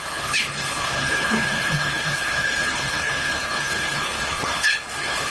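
A white Pomeranian puppy gives short, high yaps, two quick pairs a few seconds apart, each yap dropping in pitch. Under them a hair dryer whirs steadily.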